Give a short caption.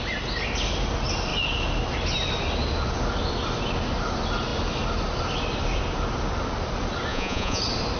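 A chorus of many birds chirping and calling busily over a steady low background noise.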